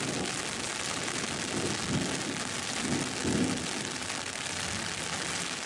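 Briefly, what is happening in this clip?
Steady hiss of rain falling.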